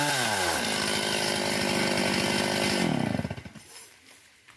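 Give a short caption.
STIHL MS381 two-stroke chainsaw cutting a fallen sengon log, its engine pitch wavering under load.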